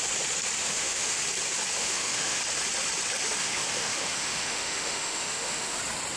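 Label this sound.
rushing noise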